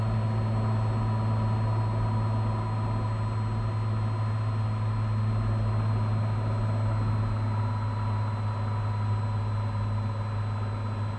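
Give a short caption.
Cessna 182's six-cylinder piston engine and propeller droning steadily on final approach, heard in the cabin.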